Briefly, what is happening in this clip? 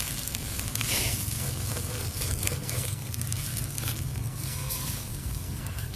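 Open wood fire crackling under a whole goose roasting on a bamboo spit, with scattered sharp pops and crackles over a steady low rumble.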